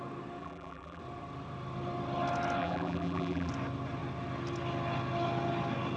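Diesel engine drone of a Union Pacific GE ES44AC locomotive leading an intermodal train across a steel trestle bridge: a steady hum with several held tones. It grows louder about two seconds in, with a few faint high clicks.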